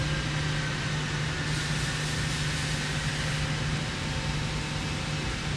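Steady hum of a powered-up 1996 Eurotech 730-SLE CNC lathe at idle: a low drone under even machine noise, with a faint hiss swelling between about one and a half and three and a half seconds in.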